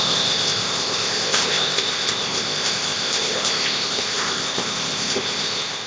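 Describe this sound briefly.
Honeybees buzzing around a hive entrance: a steady hum with an even high whine running above it.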